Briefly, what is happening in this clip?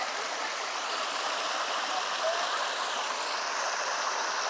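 Shallow rocky stream running and splashing over stones: a steady rush of water.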